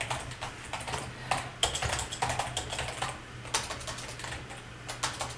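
Typing on a computer keyboard: key clicks in uneven runs with short pauses, as a sentence is typed.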